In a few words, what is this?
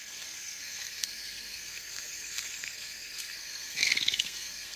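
wild animal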